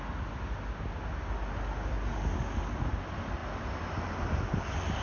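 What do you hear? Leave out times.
City street traffic: cars running along the road in a steady rumble of engines and tyres.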